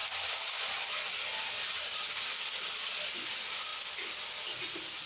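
Onion and garlic paste sizzling as it is dropped into hot oil in a kadhai: a steady frying hiss that eases slightly toward the end.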